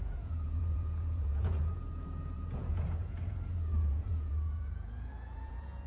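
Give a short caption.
Front-loader garbage truck with a Curotto Can arm, its diesel running with a deep rumble and a wavering hydraulic whine that rises and falls as the arm works. Several short metallic clunks come through it.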